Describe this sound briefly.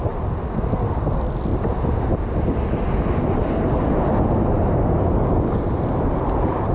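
Steady rush of ocean surf breaking against the rocks, with wind buffeting the microphone.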